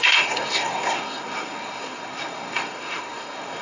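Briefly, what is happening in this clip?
Chrome motorcycle exhaust pipe and silencer knocking and clinking as they are worked loose by hand.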